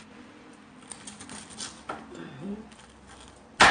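A knife cutting through crispy fried pork on a chopping board: small crackles of the skin, then one loud, sharp crunch about three and a half seconds in as the blade breaks through.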